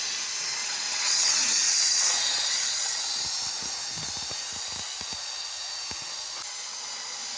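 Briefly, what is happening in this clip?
Small electric motors of model Class 37 diesel locomotives whirring, with their wheels running over the track.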